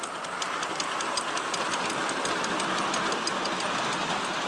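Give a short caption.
A ride-on live steam model train's passenger cars roll past, their wheels clicking quickly and evenly over the rail joints, the rumble growing louder as the loaded cars go by.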